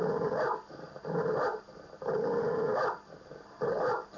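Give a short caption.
Recorded dogs barking and growling in a YouTube video played back through speakers.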